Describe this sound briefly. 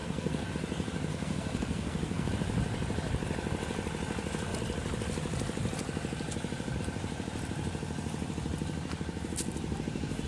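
A small engine running steadily at an even pace.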